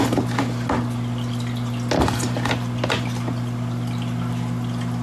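Table knife spreading butter onto split hot dog buns: a few short scrapes and taps at uneven intervals in the first three seconds, over a steady low hum.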